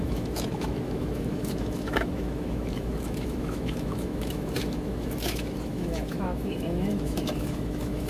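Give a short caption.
Steady outdoor background: a constant hum with indistinct voices of people talking. Occasional sharp clicks from a plastic fork against a clear plastic salad bowl.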